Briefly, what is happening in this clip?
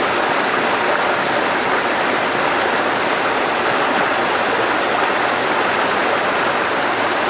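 Shallow rocky mountain stream rushing and splashing over small cascades between boulders: a steady, even sound of running water.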